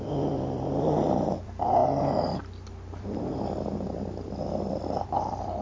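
A person imitating a peeved wolf: a low, rough throat growl in several long stretches, rising into a louder snarl about one and a half seconds in, with brief breaks between them.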